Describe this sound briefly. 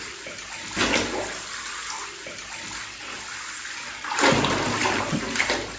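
Water from a handheld shower head running and spraying into a plastic baby bathtub full of water, with frequent short splashes as a baby monkey moves about in the bath.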